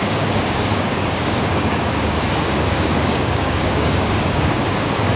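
Steady hiss of rain falling outside an open window, even and unbroken, with faint short high chirps recurring through it.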